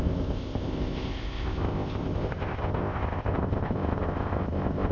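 Sea waves breaking and washing white over rocks at the shoreline, with strong wind buffeting the microphone.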